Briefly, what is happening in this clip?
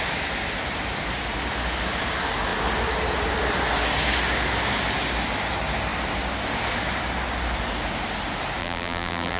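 Steady rain under city traffic.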